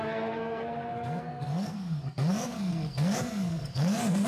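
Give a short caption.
Turbocharged car engine pulling hard.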